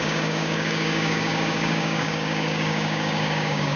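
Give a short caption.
Engine of a black vintage saloon car.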